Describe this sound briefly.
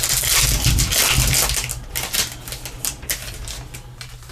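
Foil wrapper of a trading card pack being torn open and crinkled.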